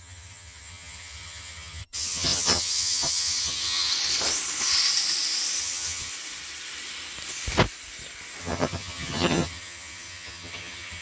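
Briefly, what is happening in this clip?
Hornby Smokey Joe OO gauge model locomotive and wagons running around the track, with a steady running noise and a few sharp clicks from the wheels and track.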